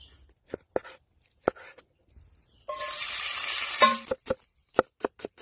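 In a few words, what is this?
knife chopping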